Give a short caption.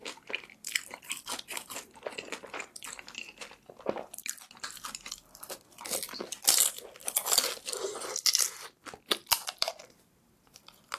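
Close-miked crunching and chewing of breaded sweet potato cheese sticks: a steady patter of small crunches.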